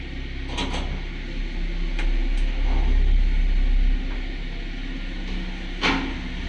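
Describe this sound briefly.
Zremb residential elevator travelling in its shaft, heard from on top of the car: a steady low motor and rope rumble with several sharp clicks and one louder clack as the car moves past landing doors.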